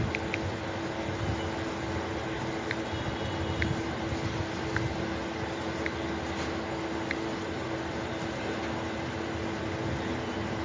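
Steady mechanical hum with one constant low tone, with a few faint scattered clicks.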